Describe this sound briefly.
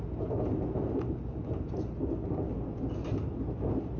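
Shonan Monorail 5000 series suspended monorail train running at speed, heard from inside the front cab: a steady running noise with occasional short knocks and rattles.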